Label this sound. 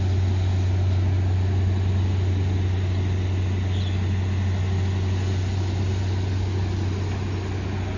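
road milling machine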